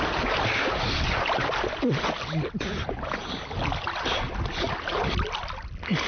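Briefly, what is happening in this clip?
Water sloshing and splashing right at the microphone as the camera is held low at the surface.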